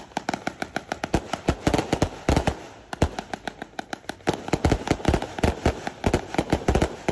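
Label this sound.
firework cake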